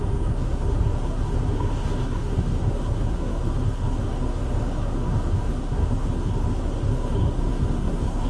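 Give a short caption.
Steady low hum inside a car cabin.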